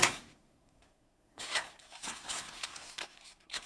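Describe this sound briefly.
Plastic protective film crackling and rustling in loud bursts as it is peeled off a laser cutter's lid.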